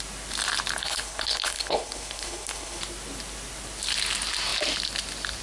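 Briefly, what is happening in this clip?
Glossy glitter slime being squeezed out of a plastic piping bag: irregular bouts of crinkling plastic and sticky slime crackle.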